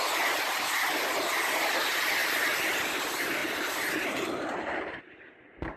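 Rocket salvo from a DP-65 Damba self-propelled anti-saboteur rocket launcher: a sudden, loud, continuous rushing noise of the rockets launching that lasts about five seconds and then drops away. About a second later comes a single short boom of a warhead detonating in the sea.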